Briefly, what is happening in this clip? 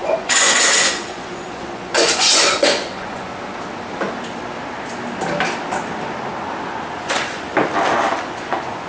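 Metal canning lids and screw bands clinking and scraping against glass mason jars and the countertop as the jars are lidded, in a series of sharp separate clinks with a few short scrapes.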